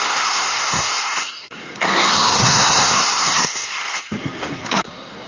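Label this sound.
circular saw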